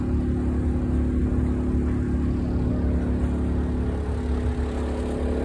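Boat engine idling steadily: a low rumble with a constant droning hum.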